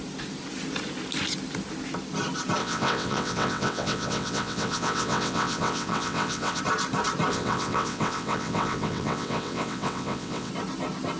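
Rapid back-and-forth scratching on a $5 Set for Life lottery scratch-off ticket lying on a glass tabletop, as the coating is rubbed off the play area. The strokes come several per second, starting about two seconds in and stopping near the end. A single sharp tap comes just before them.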